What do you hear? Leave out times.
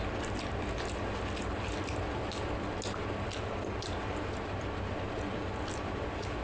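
Eating rice and mutton curry by hand: fingers mixing and squishing rice on a plate, with chewing and scattered sharp wet clicks. A faint steady hiss lies underneath.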